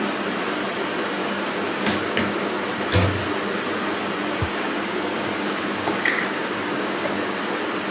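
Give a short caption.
Beef frying in a pan: a steady sizzling hiss.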